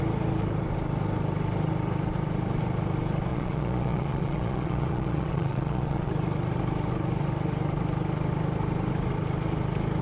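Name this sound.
mini bike engine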